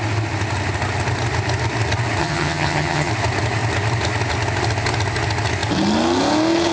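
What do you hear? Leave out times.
A 1971 Chevrolet pulling truck's engine at full throttle dragging a weight sled, its revs wavering and climbing.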